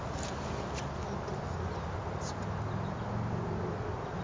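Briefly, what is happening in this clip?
A steady low droning hum.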